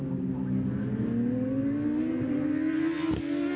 Stapleton Ln, Leicester, UK - British Superbikes 2004 ... Qualifying ...
British Superbikes 2004 ... Qualifying ... part one ... Edwina's ... one point stereo mic to minidisk ...